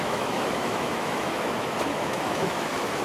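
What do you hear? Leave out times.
Whitewater rapids rushing steadily.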